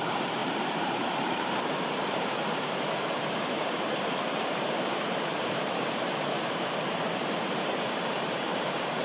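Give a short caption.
Rocky forest stream rushing over small cascades: a steady, even water noise with no separate splashes standing out.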